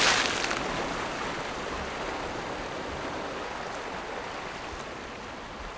On the coast, sound of the waves
Zoom H6 +Rode NT4
連江縣, 福建省, Mainland - Taiwan Border, 14 October 2014, 13:54